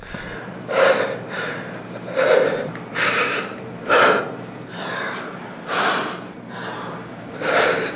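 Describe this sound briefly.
A man sobbing into his hands.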